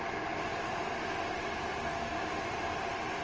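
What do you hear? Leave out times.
Food deep-frying in a vat of bubbling oil.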